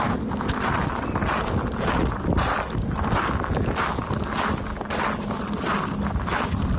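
Footsteps crunching on a gravel path at a steady walking pace, about two steps a second.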